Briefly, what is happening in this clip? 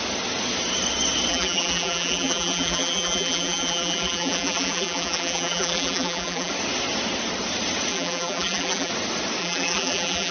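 Long-nosed butane lighter burning: a steady gas hiss with faint wavering whistles riding on it.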